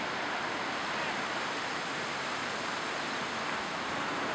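Steady rushing of surf washing onto the shore, an even noise with no separate events standing out.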